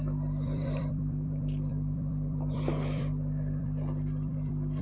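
Hand-eating sounds: fingers squishing into soaked rice, with scattered soft smacks and clicks of chewing. The loudest comes about three seconds in. A steady low hum runs underneath.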